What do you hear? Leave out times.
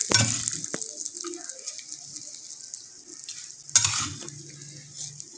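Hot oil tempering with garlic, curry leaves and dried red chilli sizzling as it is spooned onto chutney in a steel bowl.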